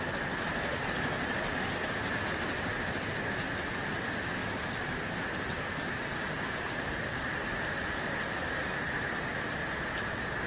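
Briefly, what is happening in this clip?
Steady rain falling on wet pavement.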